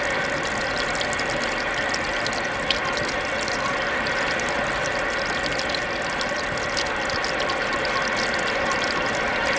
The recording consists of the layering of two soundscapes “In Situ”. The sound of the source of the Douro river, and a recording of the mouth of the river, between the cities of Porto and Vila Nova de Gaia, diffused on location through a pair of portable speakers.
I then recorded both soundscapes using two Oktava mk 012 microphones into a Sound Devices Mix pre 3.